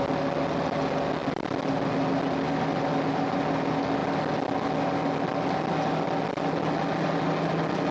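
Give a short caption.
Karosa B 732 city bus's diesel engine pulling hard uphill, heard from inside the bus: its pitch climbs slowly and steadily.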